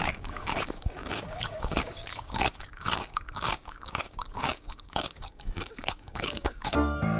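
A pet chewing something crunchy: irregular sharp crunches, about two or three a second. Near the end a short pitched sound cuts in.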